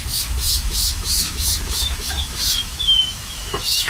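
Hand trigger spray bottle spritzing liquid onto plants: faint, quick repeated hissy puffs, about two or three a second.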